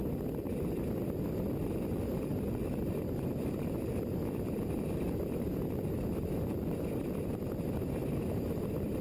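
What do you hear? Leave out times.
Race boat running at speed: loud, steady engine noise mixed with heavy wind rush on the deck-mounted microphone.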